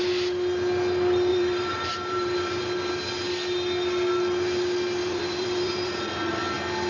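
GE B23-7R 'Super 7' diesel-electric locomotives rolling past with their 12-cylinder engines running: a steady mechanical drone with a constant tone under it, and brief hisses about one second and about two seconds in.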